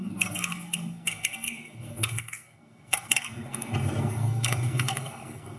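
Adjustable steel wrench turning a small nut on a battery charger's terminal: a run of sharp metallic clicks and scrapes as the wrench works the nut. A low hum comes in at the start and again about three and a half seconds in.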